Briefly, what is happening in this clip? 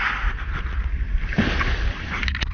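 Sea water splashing and sloshing around a whitewater kayak as it is paddled through small surf.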